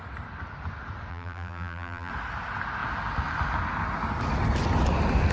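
A road vehicle's engine and tyre noise, growing steadily louder as it approaches.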